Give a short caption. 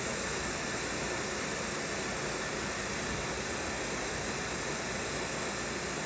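SEPTA electric multiple-unit railcar standing at the platform with its pantograph raised, its onboard equipment and ventilation blowers running steadily.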